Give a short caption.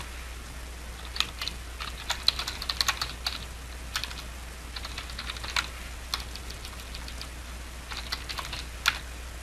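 Computer keyboard typing, faint, in several short bursts of keystrokes with pauses between.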